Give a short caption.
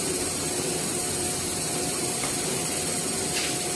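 Toilet paper and kitchen towel paper machine running one cycle: a whine rising in pitch as it speeds up, a steady whine with rumble and a high hiss while it runs at speed.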